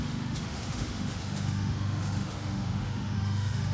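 A steady low hum from some distant motor or machine, with a few faint taps over it.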